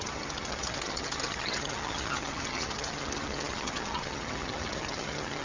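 Wind and handling noise on a phone microphone carried by a running person: a steady low rumble with scattered small clicks and one thump just after the start.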